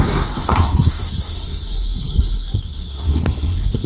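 Light knocks and clicks from handling the opened monitor's metal chassis and circuit boards, with a rustle in the first second and a half. Under them runs a steady low hum and a faint steady high tone.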